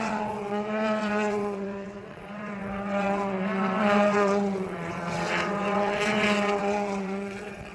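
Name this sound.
race car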